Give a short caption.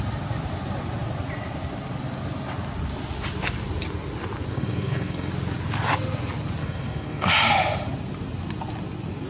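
Steady high-pitched insect chorus droning without a break.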